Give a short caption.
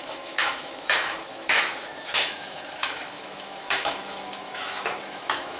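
A block of cheese grated over a pan of spaghetti sauce: about a dozen short, sharp scraping strokes at irregular intervals. A faint steady sizzle from the pan runs underneath.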